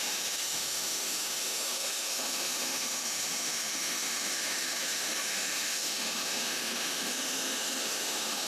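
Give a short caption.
R-Tech CNC plasma cutter torch cutting through 5 mm steel plate: a loud, steady hiss from the plasma arc and its air jet.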